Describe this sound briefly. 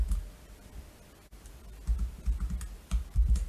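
Computer keyboard keystrokes and clicks: about a dozen soft, irregular strokes, each with a low thud, as text is copied, switched between windows and pasted.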